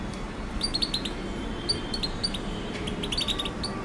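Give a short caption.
Young caged European goldfinches chirping.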